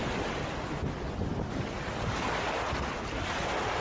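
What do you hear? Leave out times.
Sea water splashing and surging, with wind buffeting the microphone as a low rumble.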